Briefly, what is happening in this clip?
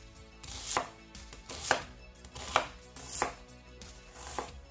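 Chef's knife cutting a peeled onion on a bamboo cutting board: about eight sharp knife strikes against the board, spaced irregularly.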